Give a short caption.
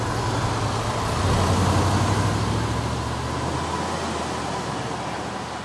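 Isuzu D-Max pickup's engine running.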